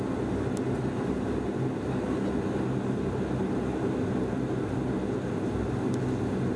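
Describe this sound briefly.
Cabin drone of a Bombardier Dash 8-Q400's twin Pratt & Whitney PW150A turboprop engines and propellers, heard inside the cabin as the aircraft taxis at low power.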